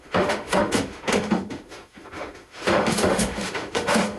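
Handling noise of a foam RC airplane's elevator being slid onto the horizontal stabilizer: irregular light clicks, taps and rubbing of foam and plastic parts, loudest about half a second in and again twice in the second half.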